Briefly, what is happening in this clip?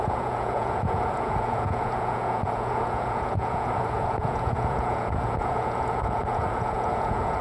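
Steady rushing noise from the reef aquarium's water circulation, with a faint low hum and irregular soft low thumps throughout.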